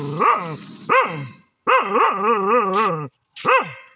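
Dog barking and baying: a run of short barks and one long call with a wavering pitch about two seconds in.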